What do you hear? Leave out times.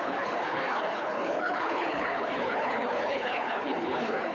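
Many people talking at once in a large hall: a steady hum of overlapping conversation with no single voice standing out.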